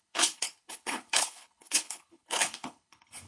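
Scissors cutting through stiff plastic clamshell packaging: a quick series of sharp crunching snips, two or three a second.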